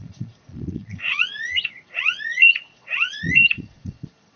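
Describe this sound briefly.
Smooth-billed ani giving its rising, whining whistled call.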